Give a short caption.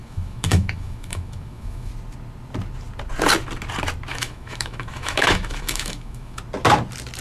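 Trading card box packing handled: a few separate clicks and knocks as the foam inserts come out.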